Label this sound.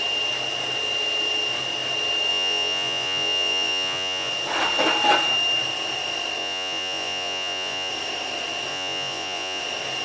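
CNC machine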